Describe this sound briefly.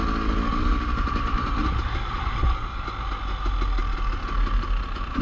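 Dirt bike engine ridden on rough single track, its pitch rising and falling as the throttle is worked, over a steady high whine.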